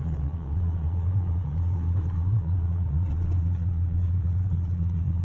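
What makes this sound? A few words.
truck engine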